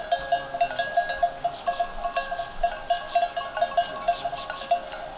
Soundscapes > Nature
Bells and Cows, Lod Cave, Thailand (March 10, 2019)
Recording of cow bells and ambient animal sounds near Lod Cave, Thailand. Peaceful rural environment with occasional distant echoes.
peaceful, Thailand, Lod, animals, field, recording, cows, rural, bells, echo, Cave, ambient